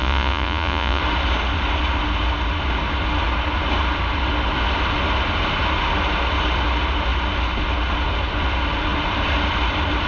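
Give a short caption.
Motorcycle riding at a steady speed, heard from on the bike: the engine runs evenly under a constant rush of wind and road noise, with no gear changes or revving.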